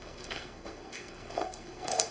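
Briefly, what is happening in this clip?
An Airedale terrier gnawing on a corn cob.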